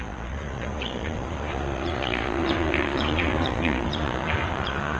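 Birds chirping: many short, high, falling chirps repeated throughout, thickest in the middle, over a steady background hiss that swells a little around the middle.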